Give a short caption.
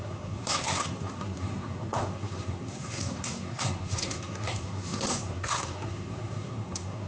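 Hard-shelled raw crab pieces dropped by hand into a clay pot of simmering curry gravy, clicking and knocking against each other and the pot: about ten sharp clicks at uneven intervals over a steady low hum.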